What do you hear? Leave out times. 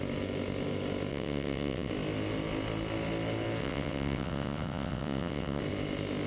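Racing go-kart engine heard from onboard, running hard.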